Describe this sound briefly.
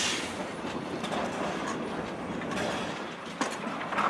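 Steam locomotive hauling a rake of wooden carriages at walking pace.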